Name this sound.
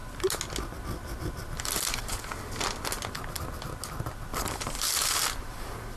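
masking tape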